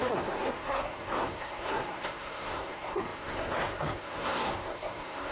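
Cardboard being handled: light scrapes, rubs and taps as a large cardboard panel is held and pressed against a cardboard cabinet, with a sharper knock about four seconds in.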